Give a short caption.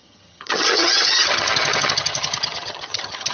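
Old single-cylinder Briggs and Stratton lawn tractor engine, with a one-piece Flo-Jet carburetor, started with a hand cupped over the carburetor intake as a choke.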